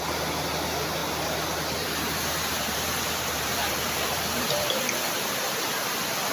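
Floodwater rushing down a street in a fast, muddy torrent: a steady, loud rush of water.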